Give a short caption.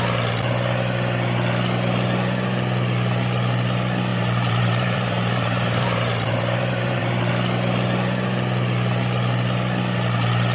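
A tractor-type engine runs steadily.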